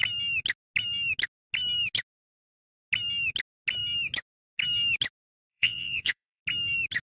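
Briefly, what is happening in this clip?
Ashy tailorbird (prenjak) singing loudly.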